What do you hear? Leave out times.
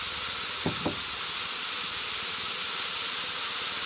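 Pieces of meat frying in a large wok, sizzling steadily, stirred with a metal spatula, with a few sharp knocks of the spatula against the wok.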